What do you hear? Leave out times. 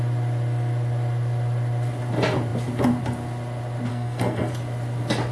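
Singer 196K5 industrial lockstitch sewing machine: its motor hums steadily.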